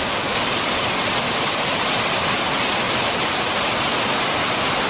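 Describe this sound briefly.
Waterfall and rapids pouring over rocks: a loud, steady rush of white water.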